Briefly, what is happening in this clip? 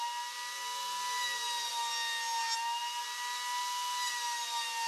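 Table-mounted wood router spinning up with a rising whine to a steady high whine.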